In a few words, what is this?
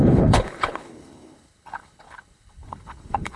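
model airplane crash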